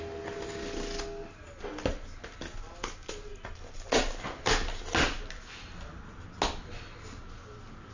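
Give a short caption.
A cardboard trading-card master case being opened and handled by hand: rustling and scraping of cardboard with scattered sharp knocks.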